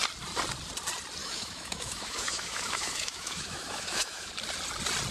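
Leafy brush and dry twigs rustling and snapping as they are pushed aside and handled, with a run of small crackles.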